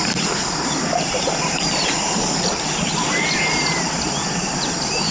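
Riverside wildlife chorus: a steady high insect drone with short chirping calls scattered throughout, and one sharp click under half a second in.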